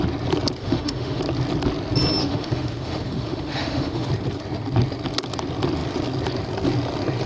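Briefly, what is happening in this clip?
Mountain bike rolling over a rocky dirt trail: a steady rumble of knobby tyres on loose stones and dirt, with scattered sharp clicks and knocks from the bike, and wind on the microphone.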